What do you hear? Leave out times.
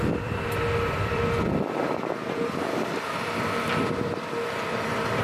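Hitachi Zaxis 200 excavator working: its diesel engine runs under load with a steady hydraulic whine, rising and falling as the arm moves. The bucket scrapes and knocks repeatedly as it digs soil and loads it into a dump truck bed.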